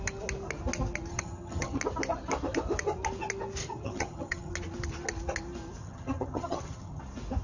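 Aseel chickens clucking: a quick run of short, sharp clucks that dies away about five seconds in.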